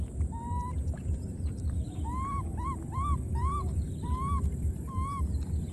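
Baby macaque calling: a short cry about half a second in, then a run of six rising-and-falling coos about half a second apart, over a steady low rumble.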